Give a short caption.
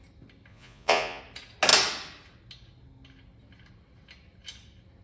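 Metal hand tools and loose hardware.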